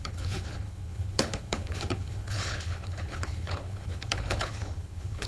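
Light scattered clicks and a soft rubbing from the foam tail stabilizer being pushed into its slot on a foam RC model biplane's fuselage, over a steady low hum.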